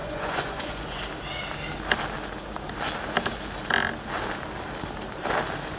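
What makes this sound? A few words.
matches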